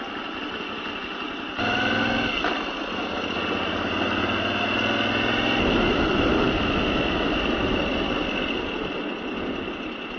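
Moto Guzzi V7 Stone's air-cooled transverse V-twin running at low speed, getting louder about a second in and again around the middle, over a steady high tone.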